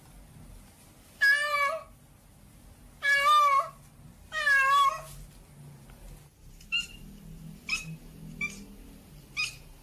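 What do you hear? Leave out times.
A cat meowing over and over.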